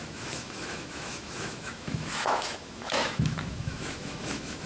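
Rolling pin rolling out pasta dough on a silicone baking mat: soft rubbing with a few light knocks, the two loudest a little before halfway, about half a second apart.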